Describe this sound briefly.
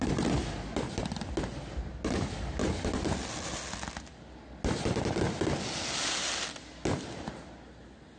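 Aerial fireworks shells bursting in quick succession.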